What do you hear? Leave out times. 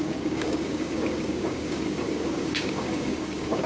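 Machinery running steadily in the background with a low, even drone, and a few faint sharp clicks or knocks now and then.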